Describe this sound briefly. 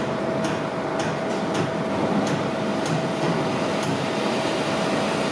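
Construction-site machinery.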